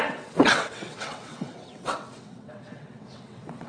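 A dog barking three times, the barks short and spaced unevenly, the last one fainter.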